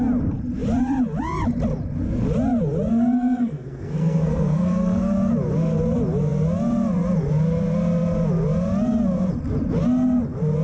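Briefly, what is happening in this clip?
Five-inch FPV racing quadcopter's Emax RS2206 1900 KV brushless motors spinning Ethix S3 props, heard from the onboard GoPro: a buzzing whine that rises and falls sharply and constantly with the throttle.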